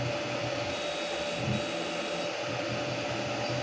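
Flyingbear Ghost 5 FDM 3D printer running mid-print: steady whir of its cooling fans with a constant whine, under a low motor hum that rises and falls as the print head moves.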